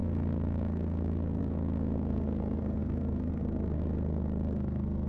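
Triumph Scrambler 1200 XC's 1200 cc parallel-twin engine running at fairly steady revs while the motorcycle is ridden, heard up close.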